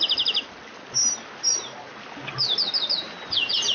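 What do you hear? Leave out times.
Chestnut-capped blackbirds singing: repeated bursts of rapid, short, high notes in quick trains, with brief pauses between phrases, over a faint steady hiss.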